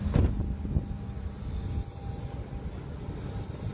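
A truck door shutting with a thump about half a second in, with a smaller knock about a second in, over the steady hum of the Ford F-450's Triton V10 gasoline engine idling.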